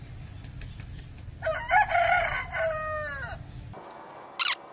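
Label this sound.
rooster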